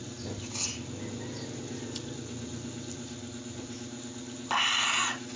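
A steady low motor hum runs under faint mouth and spoon sounds of someone eating a soft dessert. About five seconds in, a loud rushing burst lasts about half a second.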